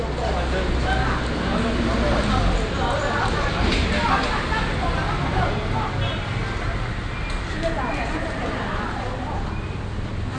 Sec., Changping Rd., Beitun Dist., Taichung City - Walking in a small alley
Walking through the market, Walking in a small alley
22 March, ~10:00